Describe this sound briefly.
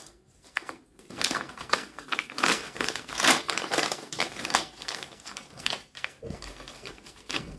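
No. 1 lead birdshot pouring from a bag into a metal tin.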